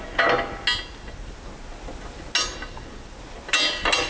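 A steel stalk-roller arm and its bolt clinking against the steel mount bracket while the arm is fitted: several sharp metal clinks with a short ring, a few around the first second, one past the middle and two close together near the end.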